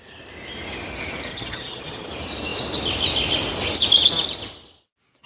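Birdsong: several birds chirping and calling over a soft outdoor background, fading in and stopping about five seconds in.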